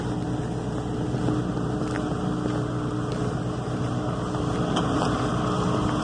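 A steady low engine hum with a few faint clicks, growing a little louder near the end.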